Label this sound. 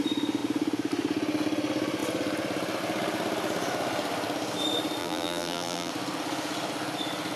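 vehicle engine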